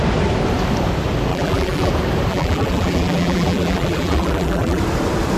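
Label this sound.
river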